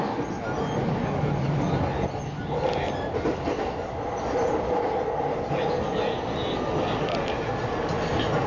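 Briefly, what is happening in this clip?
Interior sound of a JR East E231 series suburban electric train with renewed traction equipment, running along the line. There is a steady hum from the traction equipment over the rumble of the car, with wheels clicking over rail joints.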